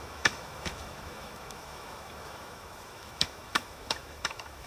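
Ramrod knocking as a patched round ball is rammed down the barrel of a flintlock muzzleloader onto its black-powder charge. Two sharp knocks come near the start, and a quick run of five comes about three and a half seconds in.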